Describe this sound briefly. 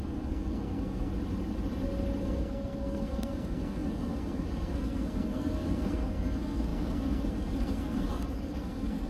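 Car driving: a steady low engine and road-noise drone, with a faint hum that shifts pitch a few times.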